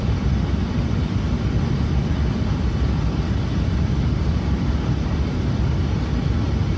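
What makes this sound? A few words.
rumble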